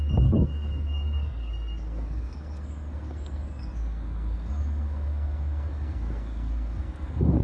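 Busy road traffic with a steady low rumble, and a pedestrian crossing's beeper sounding a steady high tone that stops about two seconds in. A loud thump comes just under half a second in, and a van passes close by near the end.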